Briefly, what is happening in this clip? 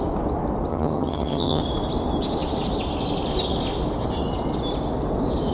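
Many birds chirping and trilling at once, dense and continuous, over a steady low rushing background like a forest ambience.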